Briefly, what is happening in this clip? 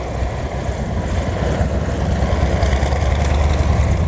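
Junkers Ju 52's three radial engines and propellers droning on a landing approach.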